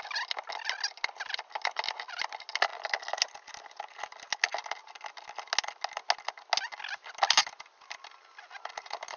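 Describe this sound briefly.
Steel wrenches clinking against the bolts and nuts of a Husky round-bar weight-distributing hitch head as they are snugged up: a long run of small, quick metallic clicks and taps.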